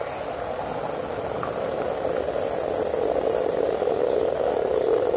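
AeroPress fitted with a Fellow Prismo pressure-valve cap, pressed hard: coffee is forced through a very fine grind and the valve with a steady rushing hiss that grows slowly louder.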